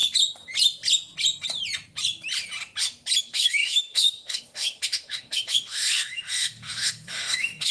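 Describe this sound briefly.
Javan myna (jalak kebo) singing a fast, unbroken string of short chattering notes mixed with quick rising whistles.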